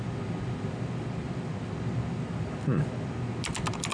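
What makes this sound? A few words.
keyboard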